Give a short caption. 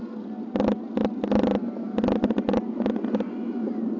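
Road noise from a bike-mounted action camera riding over rough, wet pavement.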